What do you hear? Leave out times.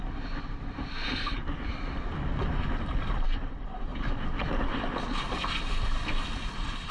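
Wind on the microphone over steady water and hull noise of a small fishing boat, with scattered clicks and knocks as fishing line and fish are handled on the fiberglass deck.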